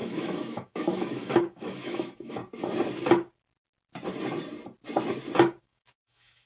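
Wooden sliding lid of a gift box pushed back and forth in its grooves: a dry wood-on-wood rub, about six strokes, several ending in a light knock.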